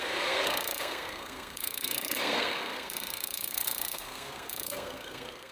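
Handheld electric igniter sparking across the gap between two stripped copper wire ends, crackling in four bursts as the button is held, with a loud longer burst in the middle. The spark is judged too weak to light the pulsejet's gas.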